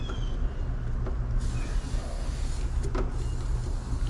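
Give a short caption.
Air-conditioner condenser running with a steady low hum while a fitting is worked onto its refrigerant service port: a few metal clicks.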